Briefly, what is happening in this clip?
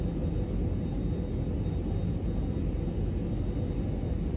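Steady rumble of airliner cabin noise inside an Airbus A320 on final approach, engine and airflow noise with a faint steady whine running through it.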